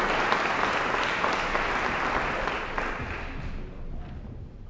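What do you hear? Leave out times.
Audience applauding.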